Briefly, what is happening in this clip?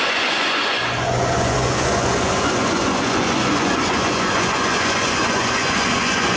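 Vossloh G1000 diesel-hydraulic locomotive running past with a steady engine drone.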